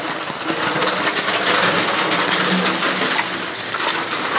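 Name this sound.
rain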